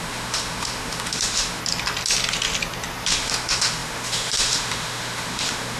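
Typing on a computer keyboard: an irregular run of key clicks, sparser near the end.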